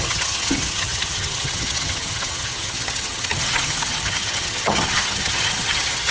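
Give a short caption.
Stir-fried noodles and vegetables sizzling in a hot pan as they are stirred, a steady hiss broken by a few sharp knocks of the utensil against the pan.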